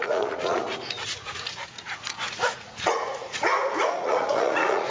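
Several dogs barking repeatedly at once.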